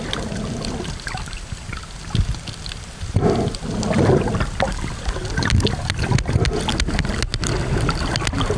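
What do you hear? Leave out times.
Water sloshing and gurgling against a camera recording underwater, muffled and low-pitched, with irregular thumps and scattered clicks throughout.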